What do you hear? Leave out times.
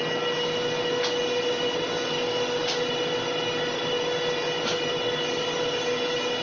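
Steady mechanical hum with a constant pitch, with scattered sharp clicks and knocks.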